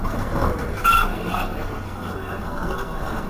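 Irisbus Cristalis ETB18 trolleybus standing at a stop with a steady low hum, under voices. A brief high-pitched tone sounds about half a second in.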